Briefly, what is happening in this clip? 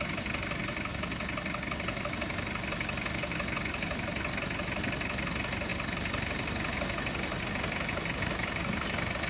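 Vintage tractor engines running steadily under load as they pull ploughs through the soil.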